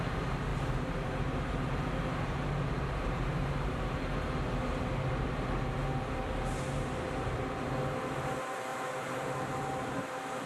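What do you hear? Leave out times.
Metra commuter train of stainless-steel bi-level gallery cars rolling past: a steady, loud rumble of wheels on rails with a low, even hum underneath.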